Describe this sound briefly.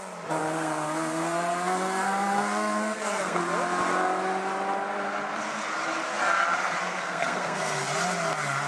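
Renault Clio race cars revving hard through a hairpin, one after another. The engine pitch climbs and drops again and again with throttle lifts and gear changes.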